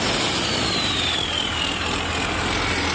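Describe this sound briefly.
MAN straight-six diesel engine running unmounted with its turbo outlet open. It idles.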